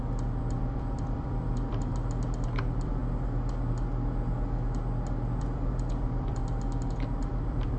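Irregular light clicks of computer keys being tapped, a few in quick runs, over a steady low electrical hum.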